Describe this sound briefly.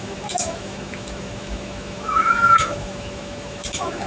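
Scattered single computer-mouse clicks.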